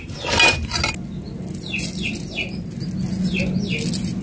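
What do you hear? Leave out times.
Handling sounds at a stone grinding slab (sil-pata) and a steel plate.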